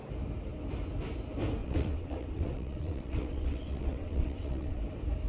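New York City subway train: it rumbles into the station, then is heard from inside a moving car as a steady low rumble with a run of clanks and rattles from the wheels and car body in the middle.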